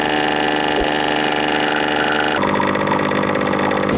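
Espresso machine's pump humming steadily while it pulls a shot of espresso, the hum changing abruptly in tone about two-thirds of the way through.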